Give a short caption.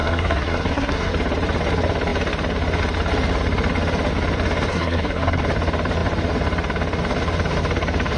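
Rescue helicopter's rotor and engines running loud and steady.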